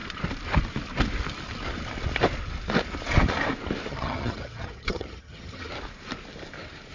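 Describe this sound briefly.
Mountain bike rolling over a rough trail.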